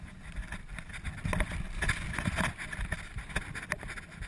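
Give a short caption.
Mountain bike running fast down a rough dirt trail: a steady rumble of tyres and wind on the microphone, with frequent sharp knocks and rattles as the bike goes over bumps.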